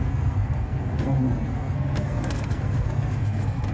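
Steady low hum of a car idling, heard from inside the cabin, with a few short clicks and rustles of food packaging being handled about two seconds in.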